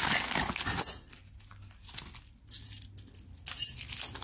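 A small plastic bag crinkling for about the first second, then light metallic clinks of small metal pendants being tipped out and spread across a felt mat by hand, with a brighter cluster of clinks near the end.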